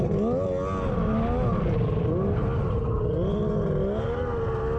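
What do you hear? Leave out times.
Kawasaki jet ski's two-stroke engine running hard under way, its revs rising and falling again and again as the throttle is worked through turns, over the rush of water and spray against the hull.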